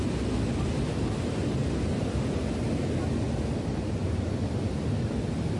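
Steady rush of a waterfall and mountain stream pouring over rocks, an even noise with no breaks.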